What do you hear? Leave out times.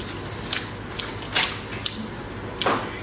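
Chopsticks clicking and tapping against dishes while picking up food.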